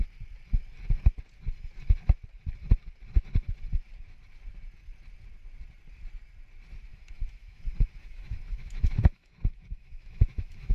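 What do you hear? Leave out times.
Mountain bike descending rough, rocky singletrack: a fast, irregular run of low knocks and thuds as the bike and the rider-mounted camera are jolted over rocks and roots, over a steady hiss of tyres and rushing air.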